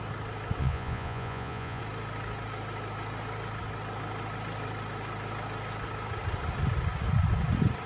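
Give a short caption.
Vehicle engine idling with a constant low hum, broken a few times by short low bumps.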